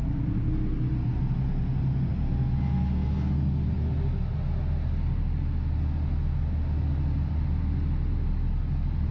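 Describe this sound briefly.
Deutz-Fahr tractor's diesel engine running steadily as the tractor drives along, heard from inside the cab.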